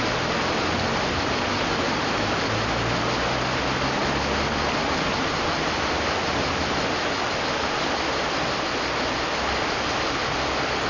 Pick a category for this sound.
Sound effects > Natural elements and explosions